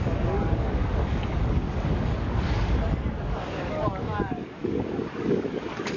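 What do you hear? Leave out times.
A passenger ferry's engine drones low and steady under indistinct voices.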